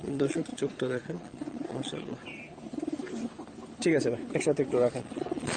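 Caged Giribaz pigeons cooing repeatedly in low, wavering calls, with a short rustling burst near the end.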